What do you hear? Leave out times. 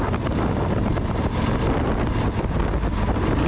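Moto Guzzi Griso 1200 Sport's air-cooled V-twin engine running under way, with strong wind buffeting the microphone. The mix stays steady throughout.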